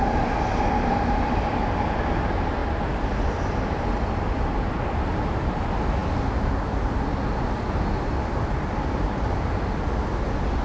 KPN office garden, Binckhorst, Den haag - kpn garden
quiet garden. Distant sounds of cars, trains, etc. footsteps. Soundfield Mic (ORTF decode from Bformat) Binckhorst Mapping Project